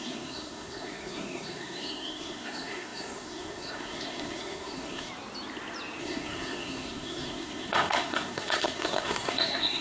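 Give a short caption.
Small birds chirping and singing.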